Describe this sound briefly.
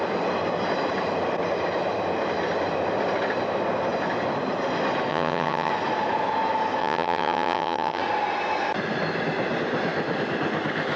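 Freight train passing close by: a diesel locomotive and railcars rolling over the rails, with wheel clatter and a steady high whine.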